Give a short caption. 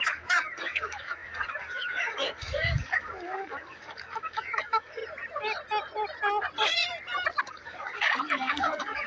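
A large flock of chickens clucking and calling continuously, many birds overlapping, with a few louder sharp calls standing out.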